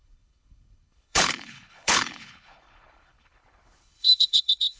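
Shotgun fired twice in quick succession, the shots under a second apart, each with a ringing echo. Near the end comes a quick run of five short, high-pitched metallic clicks.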